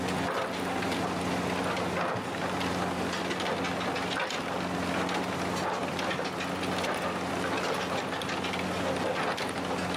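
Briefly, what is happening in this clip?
Clay roof tiles clinking and clattering as they are handled and stacked, irregular knocks throughout.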